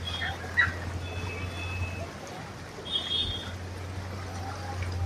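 Outdoor street ambience: a low steady rumble with faint distant voices and a few short, high chirps, near the start, around a second in and again about three seconds in.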